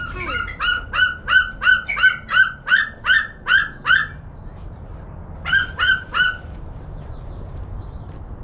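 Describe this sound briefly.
Bald eagle calling.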